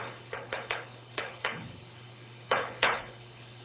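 Chalk striking and writing on a blackboard: about eight sharp taps, the two loudest close together near the end.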